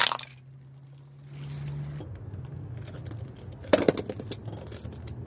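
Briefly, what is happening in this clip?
Car tyre rolling over and crushing bowls, plates and plastic cups.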